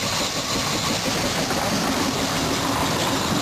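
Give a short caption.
Minimum-gauge steam locomotive pulling away with its train: hissing steam and exhaust beats that come faster and faster as it gathers speed.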